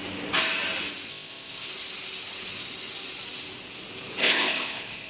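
Pipe-processing machinery running steadily, with two short loud hisses, one about half a second in and one near the end.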